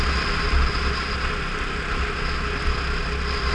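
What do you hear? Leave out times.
Motorcycle engine running at steady cruising speed over a gravel forest road, mixed with wind buffeting on a helmet-mounted camera.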